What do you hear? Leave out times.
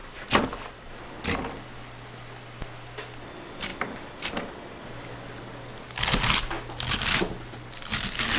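Irregular clattering and scraping from kitchen work, coming in short bunches, over a steady low hum.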